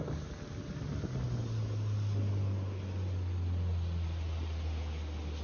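A boat's motor running, its hum dropping to a lower pitch about one and a half seconds in and then holding steady, with wind buffeting the microphone.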